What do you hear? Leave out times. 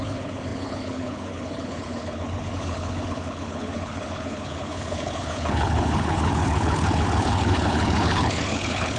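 IMT 5106 tractor's diesel engine running as it hauls a trailer of round bales past.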